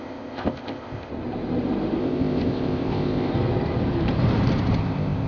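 Car driving on a road, heard from inside the cabin: steady engine and tyre noise that swells as an oncoming car passes close by about three and a half seconds in. A single sharp click just under half a second in.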